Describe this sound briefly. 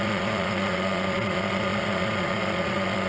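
Aerochute powered parachute microlight's engine and propeller running steadily in cruising flight, a loud constant drone.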